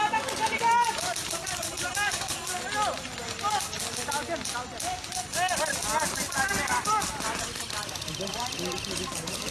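Airsoft guns firing in rapid strings of sharp clicks across the field, with distant voices shouting; the firing thins out near the end.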